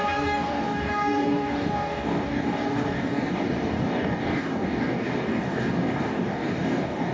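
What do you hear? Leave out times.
EMD WDG-4 diesel locomotive sounding its multi-tone horn as it passes at speed: two long blasts.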